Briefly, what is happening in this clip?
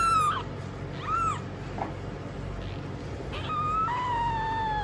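Ten-day-old kitten mewing.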